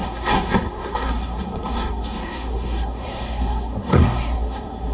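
A stand mixer's bowl being handled and shifted on its base, with faint rubbing and light knocks and one sharp knock about four seconds in.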